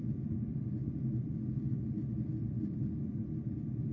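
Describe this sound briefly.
Jet airliner cabin noise in flight: the steady low rumble of the engines and the airflow over the fuselage, with a faint steady whine above it.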